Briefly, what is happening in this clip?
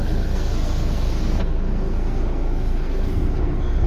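Steady low rumble of a Mercedes-Benz E250 CGI's 2.0-litre turbo engine idling with the car at a standstill, heard inside the cabin.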